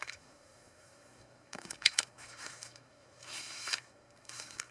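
Paper ephemera pieces and a clear plastic-wrapped pack handled by hand: a few short rustles and crinkles, the sharpest about two seconds in, with quiet stretches between.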